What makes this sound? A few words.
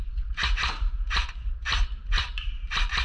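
airsoft gun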